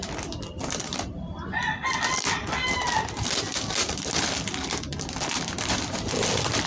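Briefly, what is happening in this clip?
Clear plastic wrap crinkling and crackling as it is handled and slit open with a utility cutter.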